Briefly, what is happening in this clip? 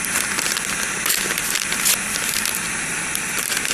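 A paper seasoning packet being handled and torn open by hand: irregular crinkling and tearing crackles, over a steady hiss from a gas canister stove heating the pot.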